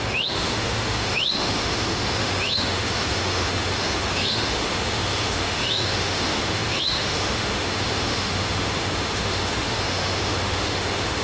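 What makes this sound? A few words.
bird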